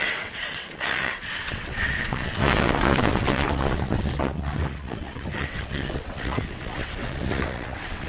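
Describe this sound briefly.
Wind buffeting the on-board camera microphone of a mountain bike descending at speed, with the tyres rumbling and crunching over loose gravel and many small knocks and rattles from the bike.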